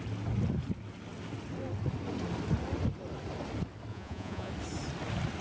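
Motorboat crossing river rapids: the engine runs steadily under rushing, churning water, with wind buffeting the microphone.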